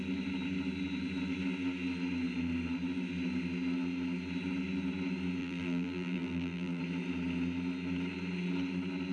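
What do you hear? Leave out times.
Quadcopter drone's electric motors and propellers buzzing steadily in flight, heard from a camera mounted on the drone itself.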